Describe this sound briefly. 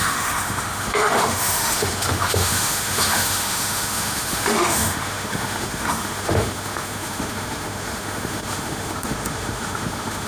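Chicken curry sizzling and simmering in a clay pot, a steady hiss throughout.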